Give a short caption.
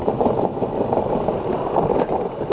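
Toboggan cart running fast down a stainless steel track: a loud, continuous rumble and rattle of its wheels on the metal trough.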